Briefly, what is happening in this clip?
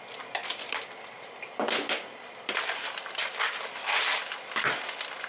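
Grated garlic and ginger sizzling in sesame oil in a nonstick frying pan, stirred with a wooden spatula that scrapes and taps against the pan.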